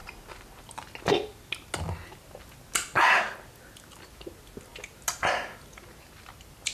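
A person chewing a Paqui One Chip Challenge chip, letting out several short, sharp breaths through the mouth against the chili heat.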